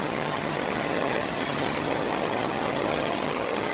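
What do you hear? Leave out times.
Intermodal freight train of double-stack well cars rolling past, a steady loud rush of wheels on rail.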